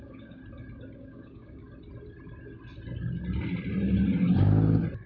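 Dump truck's diesel engine running with a low rumble, then revving hard for about a second and a half a little over three seconds in, the truck straining with its rear wheels sunk in mud.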